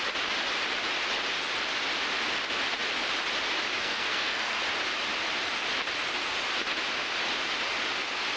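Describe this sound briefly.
Oxy-acetylene welding torch, run on acetylene from a carbide generator, hissing steadily with its flame on the aluminium crankcase.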